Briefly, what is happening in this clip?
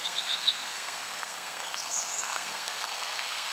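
Small songbirds calling.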